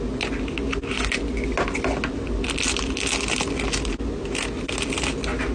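A miniature cardboard toy box being opened, with a few sharp clicks and snaps in the first two seconds, then a thin purple plastic wrapper crinkling and tearing as it is pulled open.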